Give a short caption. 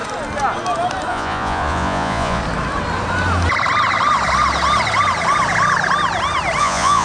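Police motorcycle sirens sounding, several overlapping rising and falling wails.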